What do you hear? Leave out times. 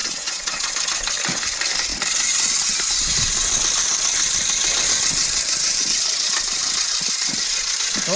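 Hand-cranked Cyclone bag seed spreader broadcasting wheat seed: a steady gear rattle and whir from the spinning spreader as it is cranked while walking.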